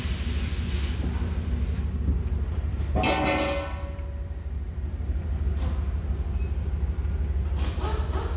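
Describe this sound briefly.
A 2012 Ford F-150's 5.0-litre V8 idling steadily.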